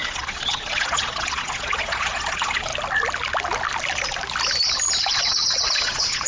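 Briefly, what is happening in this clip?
Outdoor ambience.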